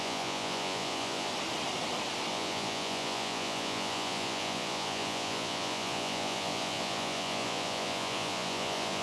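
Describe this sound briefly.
Mountain stream rushing steadily over boulders in a rocky gorge, a continuous even roar of white water.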